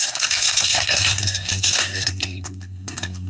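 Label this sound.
card pack wrapper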